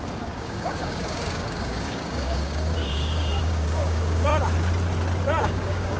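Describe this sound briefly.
Low engine rumble of heavy road traffic, a truck passing.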